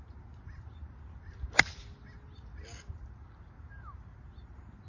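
A golf club striking the ball: one sharp crack nearly two seconds in, with a fainter knock about a second later. The strike is slightly heavy, catching a little ground.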